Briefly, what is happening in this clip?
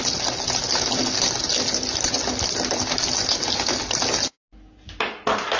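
Water leaking through a ceiling light fixture in many streams and splashing down onto steel kitchen counters: a dense, steady pattering.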